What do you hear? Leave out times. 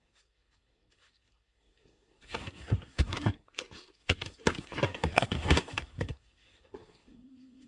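Cardboard boxes being handled and shifted: rustling, scraping and knocking of cardboard in two spells of bursts.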